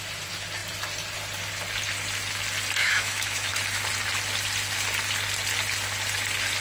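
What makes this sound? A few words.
frying food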